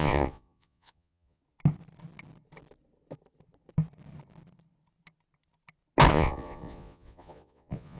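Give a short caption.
Three loud shotgun shots.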